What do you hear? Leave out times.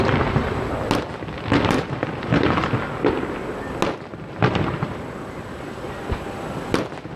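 Aerial fireworks shells bursting.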